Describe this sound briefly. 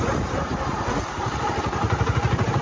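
Motorcycle engine running steadily while riding, its fast, even firing pulses loud and low.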